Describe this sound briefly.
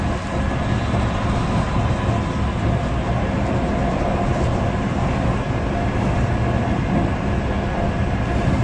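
Steady low rumble of a moving passenger train, heard from inside the carriage.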